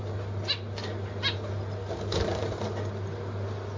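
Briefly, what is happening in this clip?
A pair of zebra finches giving short nasal calls at irregular intervals.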